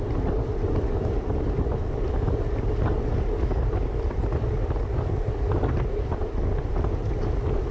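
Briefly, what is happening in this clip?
Wind buffeting a rider-mounted camera's microphone as a racing bicycle gets up to speed: a loud, steady low rush.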